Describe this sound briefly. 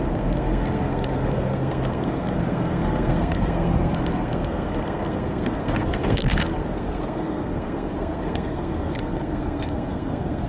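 Car cabin noise while driving on snow-packed streets: a steady rumble of the engine and of the tyres on packed snow, with the engine's low hum rising and fading in spells. A few short knocks and rattles break through.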